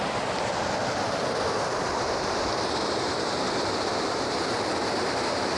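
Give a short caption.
Rushing water of a forest stream and waterfall: a steady hiss that grows gradually louder.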